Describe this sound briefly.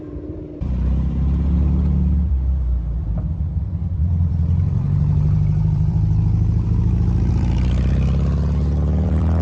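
A McLaren 650S Spider's twin-turbo V8 runs as the car pulls slowly away, its note rising gradually.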